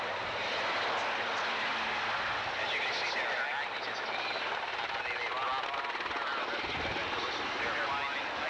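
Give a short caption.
Sikorsky H-3 'Jolly Green Giant' helicopter flying low and hovering, a loud, steady rotor and turbine noise, with indistinct voices under it.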